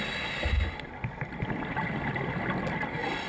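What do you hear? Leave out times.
Underwater scuba ambience through a camera housing.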